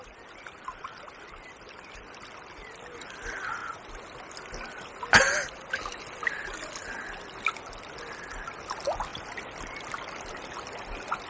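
Fast river water rippling and trickling steadily around a wading angler, with one sharp knock about five and a half seconds in.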